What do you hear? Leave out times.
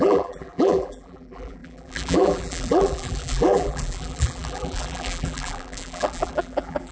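A dog barking in short, sharp barks.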